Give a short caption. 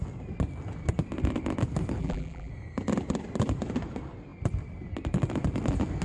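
Aerial fireworks display.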